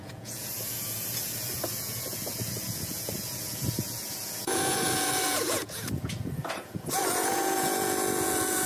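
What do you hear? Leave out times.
Cordless drill driving screws into a wooden tabletop.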